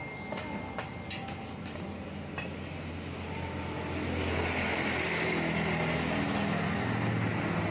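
A steady motor hum with a few short clicks early on. The hum grows louder about halfway through.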